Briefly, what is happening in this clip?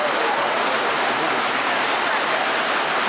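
A stream rushing steadily over rocks, an even, unbroken sound of flowing water.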